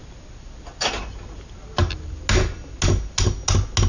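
Claw hammer tapping a pin punch to drive the little black body pin out of a G&G Raider airsoft rifle's receiver. The sharp taps start about halfway through and come roughly three a second, the second tap the loudest.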